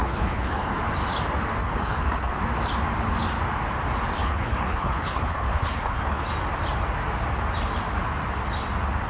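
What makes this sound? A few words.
footsteps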